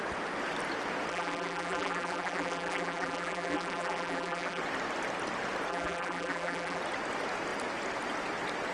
Soundscapes > Nature
River Flowing Over Rocks 2
River flowing over rocks with a trickling water sound in the background. Recorded with a ZOOM H6 and a Sennheiser MKE 600 Shotgun Microphone. Go Create!!!
nature, water, River, waterfall, rapids